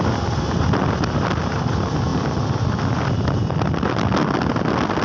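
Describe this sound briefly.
Wind rushing over the microphone of a moving motorcycle, over the steady running of its engine and tyre noise, with louder gusts now and then.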